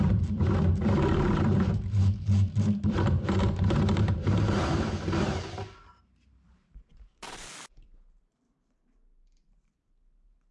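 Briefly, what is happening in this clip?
Electric drill with a step drill bit boring through a metal flat bar clamped in a vise.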